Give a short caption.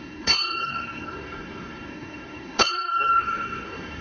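A small bell hung in a wooden stand, struck with a small metal hammer in a slow ceremonial toll.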